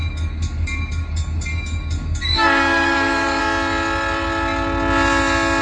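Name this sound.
locomotive horn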